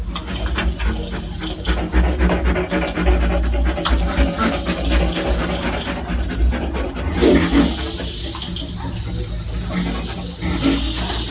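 Porcupine eating close up: many small crunching clicks of its teeth gnawing food, with snuffling breaths over a low rumble.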